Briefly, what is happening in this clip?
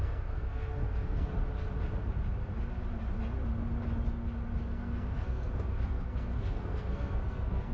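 Fishing boat's engine running steadily.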